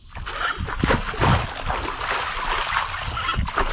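Irregular splashing and sloshing of shallow river water, loudest about one and a half seconds in.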